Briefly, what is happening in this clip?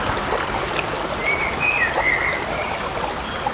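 Forest stream running and trickling over rocks in a steady wash.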